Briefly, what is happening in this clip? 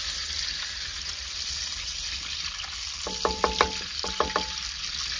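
A run of light clicks and knocks.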